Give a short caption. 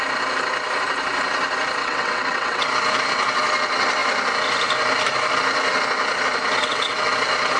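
Drill press running as a twist bit cuts into a thick block of 1060 carbon steel, peeling off long curls of swarf: a steady machine hum over a continuous cutting noise.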